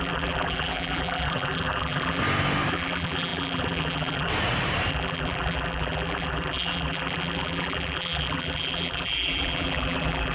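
Steady background noise with a low hum, and a few brief high tones scattered through it.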